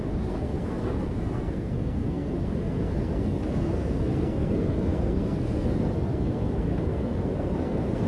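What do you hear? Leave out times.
Ocean waves breaking and washing up a shore.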